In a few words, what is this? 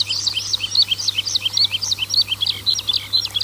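bird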